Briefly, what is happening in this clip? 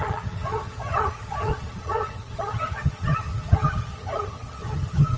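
Swiss hounds baying.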